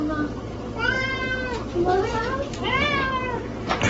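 Domestic tabby cat meowing for food several times, with two longer drawn-out meows about a second and three seconds in and shorter calls between.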